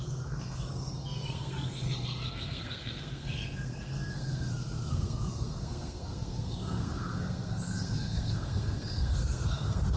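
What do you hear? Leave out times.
A siren wailing.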